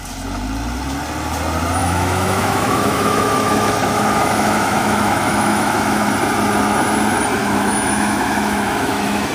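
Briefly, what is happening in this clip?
CAT D6R XL bulldozer's diesel engine running hard as the dozer pushes dirt with its blade.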